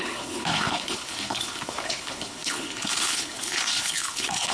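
Close mouth sounds of a person chewing a mouthful of injera and stews, with scattered small clicks; a sharp click about half a second in is the loudest.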